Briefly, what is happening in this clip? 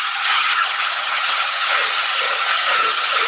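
Onions and ground spice paste frying in oil in an aluminium kadai, a steady sizzle, with a metal spoon scraping and knocking against the pan as the masala is stirred.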